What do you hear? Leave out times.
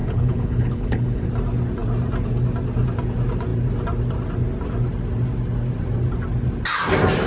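A steady low hum.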